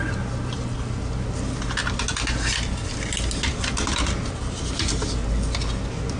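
Small, sharp, irregular clicks and taps of tweezers and plastic parts as the circuit board and white shell of a Logitech G Pro X Superlight mouse are fitted back together, coming in a few quick clusters.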